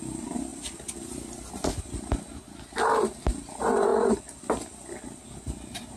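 Mother cat and kittens heard close up: a faint low purr early on, a few soft taps, and two short, noisy cat vocalizations about three and four seconds in.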